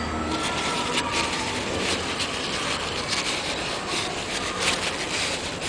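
Rubbing and scraping with short irregular clicks as a Citroën 3CV brake master cylinder is handled and rubbed with a rag.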